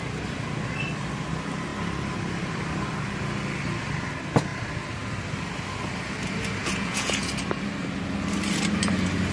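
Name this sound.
traffic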